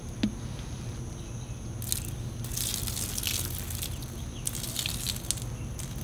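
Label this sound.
pouring liquid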